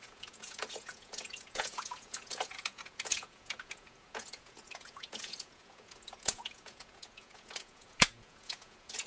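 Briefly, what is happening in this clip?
Irregular sharp clicks and taps of hand tools working a crimp ring onto a PEX tee, a few of them much louder, with water dripping from the cut pipe.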